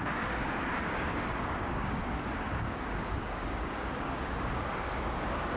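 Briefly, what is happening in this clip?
Road traffic noise: cars passing on a multi-lane road with wind rushing over the microphone.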